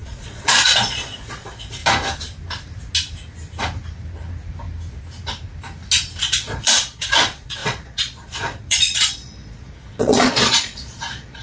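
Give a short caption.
Irregular light metal clinks and knocks, with a few louder clatters, as the sheet-metal ventilator hood and its top nut come off a vintage Sears single-mantle gas lantern and its glass globe is lifted free.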